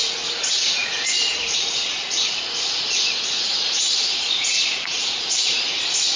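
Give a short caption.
Dawn chorus in a northern forest: many songbirds singing at once, a dense overlap of short, high, repeated songs.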